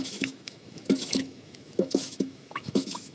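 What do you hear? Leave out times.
Stick stirring and beating silt in water in an enamel bucket.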